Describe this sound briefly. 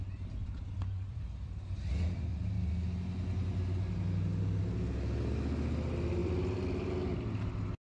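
Motor vehicle engines running close by on a town street, loud and steady, with pitch that wavers up and down.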